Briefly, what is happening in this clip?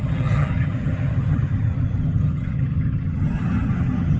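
Quad (ATV) engines running, a steady low rumble inside a concrete cooling tower.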